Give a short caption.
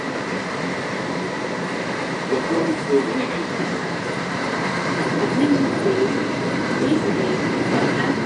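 Kintetsu 1026 series electric train with Hitachi GTO-VVVF traction equipment running between stations, heard from inside the car: a steady rumble of wheels on rail with some rail-joint clatter and a few steady high tones over it.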